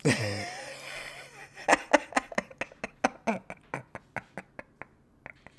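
A man's voice gives a short falling vocal sound, then breaks into a run of short, breathy laugh pulses, about four a second, that grow fainter.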